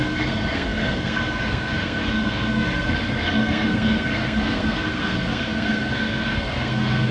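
Loring 15k Falcon coffee roaster running mid-roast: a steady mechanical rush with a thin constant high whine, and green coffee beans tumbling in the turning drum.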